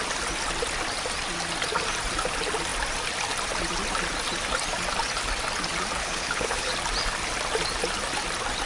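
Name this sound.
water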